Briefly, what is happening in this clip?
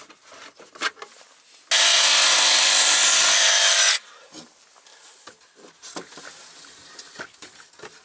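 Wood and tools being handled.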